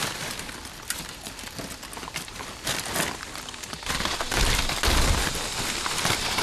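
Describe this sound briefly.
Dry leaf litter, bamboo and leafy branches rustling and crackling irregularly as a person moves through forest undergrowth and handles foliage and bamboo sticks.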